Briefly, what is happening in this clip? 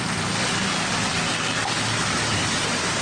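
Steady, even hiss of water.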